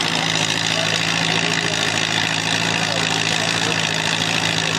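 Pulling tractor's engine running flat out under heavy load as it drags the weight sled, front wheels lifted, a loud steady drone that holds one pitch.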